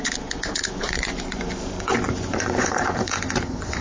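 Plastic action figure and its plastic display base being handled close up: a run of light clicks, taps and scrapes as the figure is fitted onto the base.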